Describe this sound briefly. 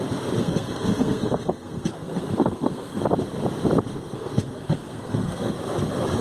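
Passenger train running at speed, heard from aboard: steady rattling wheel and carriage noise with frequent clicks of the wheels over rail joints.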